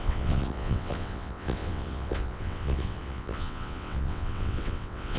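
Footsteps on a pavement, faint regular taps about every half second, over a steady low rumble of wind on the microphone.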